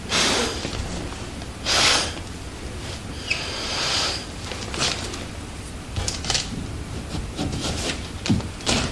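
Breath blown through a paper straw onto wet acrylic paint, spreading it into a bloom: three airy blows about every second and a half, then shorter, fainter puffs.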